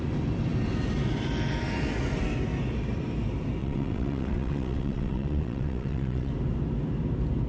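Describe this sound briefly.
Car road noise heard from inside the cabin while driving: a continuous low rumble of engine and tyres.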